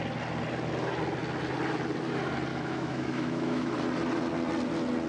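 Propeller aircraft piston engine running steadily, with its tone rising slightly in pitch in the second half.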